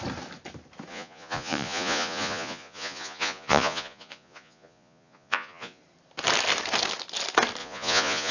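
Clear plastic zip-top bag crinkling as it is handled and opened, in rustling spells, with a sharp knock about three and a half seconds in and a quieter lull before the crinkling starts again.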